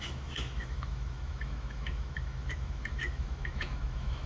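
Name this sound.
helping hand clamp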